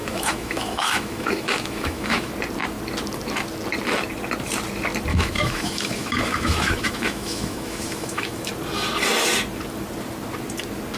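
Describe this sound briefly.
Close-miked mukbang eating: a person biting and chewing crunchy food.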